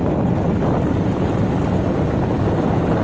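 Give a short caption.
A road vehicle under way: steady engine and road noise.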